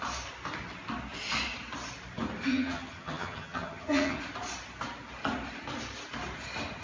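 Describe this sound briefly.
Bare feet landing again and again on a rubber gym floor during jumping jacks, a steady rhythm of soft thuds and slaps.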